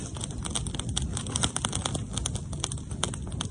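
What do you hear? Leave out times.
Small wood fire crackling and popping faintly.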